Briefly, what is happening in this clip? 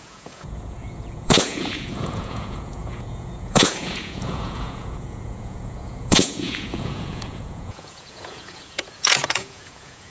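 Moderated Benelli Lupo bolt-action rifle in 6.5 Creedmoor fired repeatedly from a bench.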